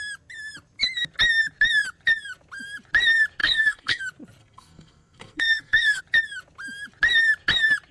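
Puppy whining: a rapid string of short, high-pitched cries, about three a second, in two bouts with a brief pause about four and a half seconds in.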